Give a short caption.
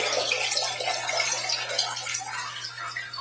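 Running water pouring steadily, over a steady low hum.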